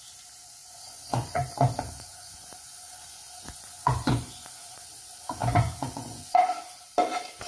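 Wooden spatula scraping and knocking against a nonstick frying pan in several short bursts as sautéed sliced onions are pushed around it, with a faint sizzle from the hot pan.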